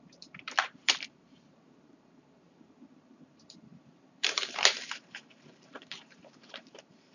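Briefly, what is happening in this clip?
Typing on a computer keyboard: scattered keystrokes.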